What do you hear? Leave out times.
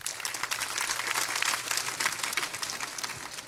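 Audience applauding.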